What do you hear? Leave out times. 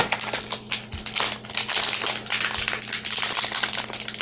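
A trading-card pack wrapper being torn open and crinkled by hand: a dense, irregular run of crackles, over a faint steady low hum.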